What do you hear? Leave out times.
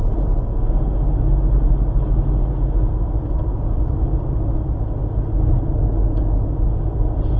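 Steady road and engine noise inside a car cruising on a motorway.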